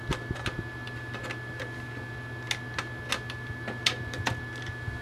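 Irregular light clicks and taps as a USB stick is pushed into the front port of a desktop computer, over a steady low hum.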